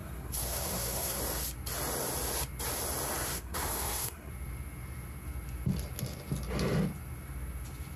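Airbrush spraying in about four short bursts of roughly a second each, the hiss stopping about halfway through. A sharp knock follows, then light handling noise as a lure holder is moved.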